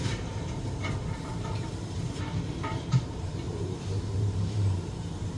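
A utensil stirring onions and garlic sautéing in a stainless steel stockpot, with a few light scrapes and small knocks against the pot over a low, steady hum.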